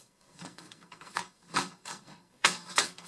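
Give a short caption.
Irregular clicks, taps and plastic clatter from a Toshiba Satellite Pro A300 laptop being taken apart by hand: a small screwdriver and a plastic pry tool work on the plastic case, and parts are set down.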